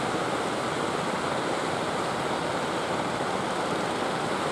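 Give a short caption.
Steady rush of sea surf breaking, an even continuous roar of water without pauses.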